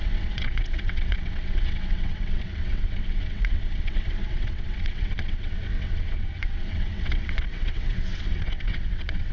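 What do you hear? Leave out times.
Snowmobile engine running steadily at cruising speed, a constant low drone, with wind and a scatter of small clicks over it.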